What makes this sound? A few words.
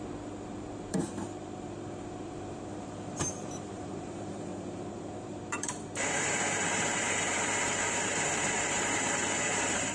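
coffee grinder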